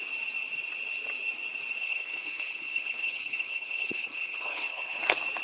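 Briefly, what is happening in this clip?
Forest insects calling.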